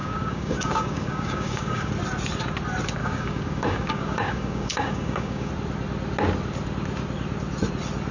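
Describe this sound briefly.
Knife cutting long beans by hand, the pieces dropping into a steel bowl.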